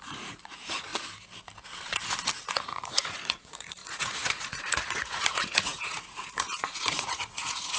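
Cardboard packaging rustling, scraping and knocking as a lamp's metal-and-brass base is worked out of its folded cardboard insert by hand, in a run of quick irregular clicks.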